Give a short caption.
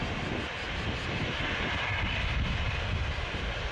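Boeing 777-300ER's twin GE90-115B turbofan engines running at low power as the airliner taxis: a steady jet whine over a rumble.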